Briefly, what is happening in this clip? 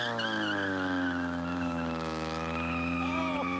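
Car doing a burnout: the engine revs hard while the tires squeal.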